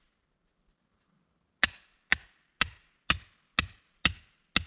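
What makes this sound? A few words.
chopping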